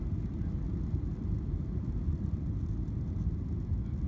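Steady low rumble inside a jet airliner's cabin on final approach, the engines and airflow over the extended flaps blending into one even roar.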